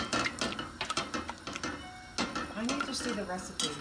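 Spatula knocking and scraping against a stainless steel saucepan in irregular clicks while a stick of butter is pushed around to melt.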